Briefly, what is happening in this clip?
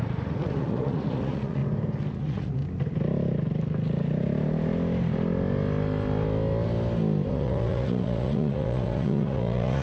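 Motorcycle engines running.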